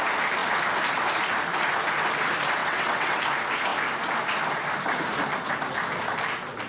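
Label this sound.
applause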